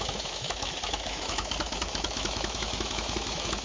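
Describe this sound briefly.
The Flying Millyard's hand-built 5000 cc V-twin, built from Pratt & Whitney Wasp aero-engine cylinders, idling steadily through its straight-through fishtail exhaust, a fast, even run of heavy firing beats.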